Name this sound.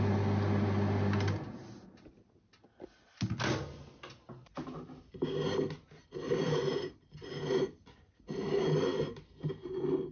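microwave oven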